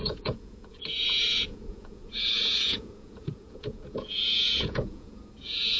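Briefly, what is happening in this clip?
Barn owls hissing inside a nest box.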